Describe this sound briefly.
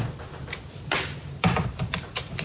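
Small cordless electric screwdriver running as it backs out screws from a Onewheel XR's battery cover.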